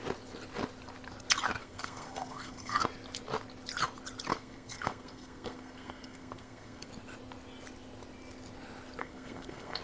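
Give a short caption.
Close-up crunching and chewing of powdery blended ice, with a metal spoon scooping it from a plastic blender cup.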